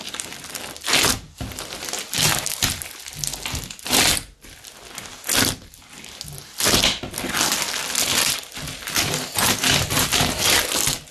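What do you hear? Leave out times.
Crunchy slime full of small polystyrene foam beads being squeezed, folded and stretched by hand, giving quick irregular crackles and sticky pops.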